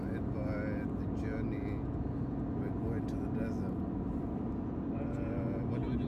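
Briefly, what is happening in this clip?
Steady engine and road rumble inside the cabin of a moving vehicle, with voices talking over it.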